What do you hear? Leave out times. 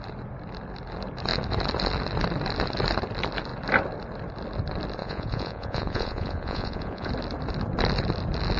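Bicycle ride heard from a bike-mounted camera.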